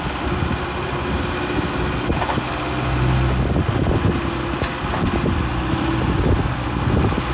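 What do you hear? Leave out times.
Bobcat S205 skid-steer loader's diesel engine running as it spears and lifts round straw bales, its note rising a couple of times as the loader arms are worked. Wind buffets the microphone.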